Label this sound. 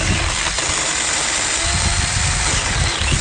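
chainsaw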